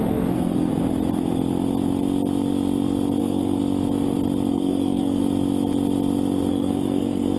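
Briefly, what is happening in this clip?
Motorcycle engine running at a steady road speed, its note dipping and rising slightly a couple of times.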